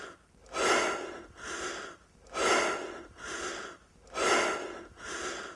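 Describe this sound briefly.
A person breathing hard.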